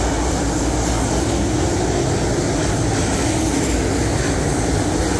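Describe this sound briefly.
A pack of dirt late model race cars racing around a clay oval, their V8 engines running loud and continuous with no letup.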